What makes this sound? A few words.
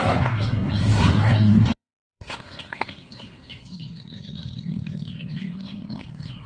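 bird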